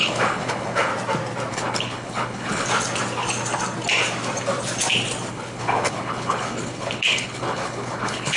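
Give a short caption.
Two dogs wrestling and fighting.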